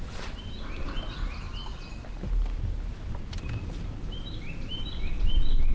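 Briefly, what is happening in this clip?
Wind rumbling on the microphone.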